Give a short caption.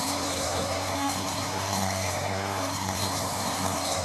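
Engine-driven brush cutter running while mowing grass, its engine pitch wavering and dipping several times, with scattered sharp ticks.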